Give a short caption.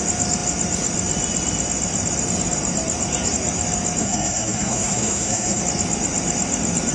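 Crickets chirring in a fast, even pulse, with a faint steady tone underneath.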